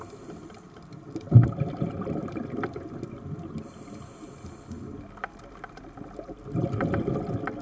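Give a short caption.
Scuba regulator breathing underwater, heard close: a thin hissing inhale.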